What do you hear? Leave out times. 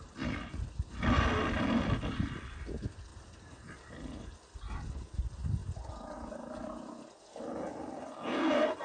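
A recorded tiger roar played through the loudspeaker of a fixed wildlife-deterrent unit.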